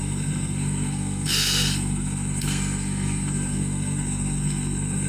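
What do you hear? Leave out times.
A steady low hum runs throughout.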